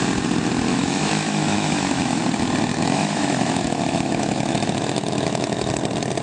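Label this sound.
model aircraft engine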